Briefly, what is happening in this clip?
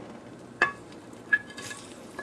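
Metal kitchen tongs clicking and tapping against a glass baking dish and a ceramic plate as roasted beets are lifted across, a few scattered sharp clinks. Under them runs a faint steady sizzle from the beets and dish fresh out of the broiler.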